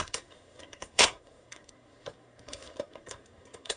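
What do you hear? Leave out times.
A serrated knife cutting at a toy's cardboard and plastic packaging insert, making irregular sharp clicks and snaps.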